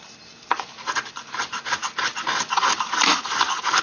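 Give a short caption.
Carving knife shaving curls off a wooden spoon blank by hand: a rapid, irregular run of dry scraping strokes with short pauses and a few sharper clicks.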